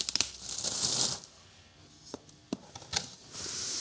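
Thin plastic shrink-wrap crinkling and tearing as it is pulled off a cardboard box, then a few light knocks of the box being handled and a smooth hiss near the end as the cardboard lid slides off.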